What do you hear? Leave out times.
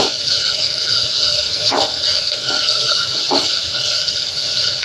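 Plastic spatula scraping and knocking against a stainless steel pan while stirring sliced shallots being sautéed.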